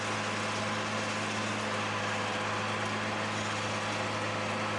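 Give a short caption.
John Deere 8100 tractor's six-cylinder diesel engine running at a steady pitch while mowing hay with a John Deere 946 discbine, a constant drone with no change in speed.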